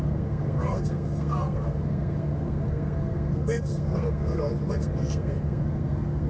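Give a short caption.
Cab interior of a Peterbilt 579 semi-truck at highway speed: a steady, loud engine and road drone with a strong low hum, running unchanged throughout.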